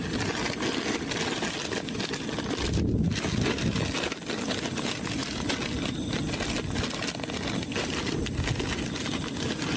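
Plastic instant-noodle packet crinkling and rustling as it is torn open and handled, in dense irregular crackles with a short pause about two and a half seconds in. A steady low rumble runs underneath.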